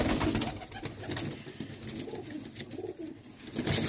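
Domestic pigeons cooing steadily in a loft, with scattered short clicks over the top.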